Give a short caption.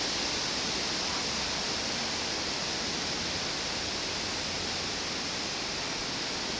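Poplar leaves rustling in a steady breeze overhead.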